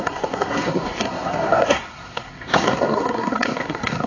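Skateboard wheels rolling over stone paving, with several sharp clacks of the board. The loudest clack comes a little under three seconds in.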